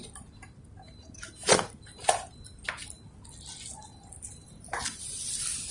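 Wooden furniture panels being handled: a few light knocks and clatters, the loudest about one and a half seconds in. A steady high hiss follows for about two seconds near the end.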